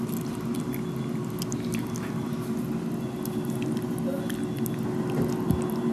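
Light cooking cream being poured over spiced pumpkin chunks in a ceramic baking dish, with scattered small clicks, over a steady low hum.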